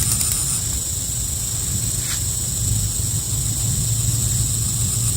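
Steady high-pitched drone of insects, over a low rumble.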